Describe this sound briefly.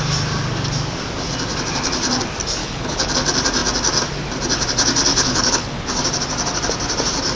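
Charcoal pencil scratching on paper in runs of quick, short shading strokes, over a steady low hum.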